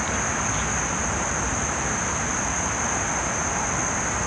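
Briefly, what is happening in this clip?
Steady high-pitched trilling of insects in the grass, over a low, even rumble of outdoor background noise.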